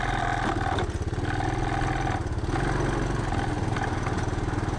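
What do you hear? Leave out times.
Light knocks and rattles of gear being handled on an ATV's wire cargo basket.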